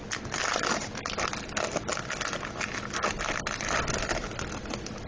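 Foil trading-card packet being torn open and crinkled in the hands, an irregular run of crackles, then the cards being pulled out of it.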